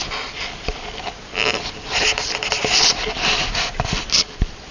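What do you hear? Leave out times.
Camera handling noise.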